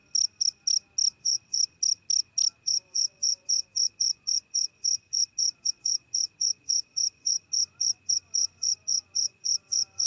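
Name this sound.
cricket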